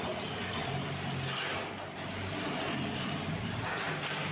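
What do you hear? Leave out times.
Diesel engines of a tipper truck and an excavator running inside a rock tunnel, the engine pitch rising and falling.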